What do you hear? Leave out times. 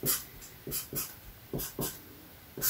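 Fine point marker drawing on printer paper: a faint series of short scratchy strokes, mostly in quick pairs.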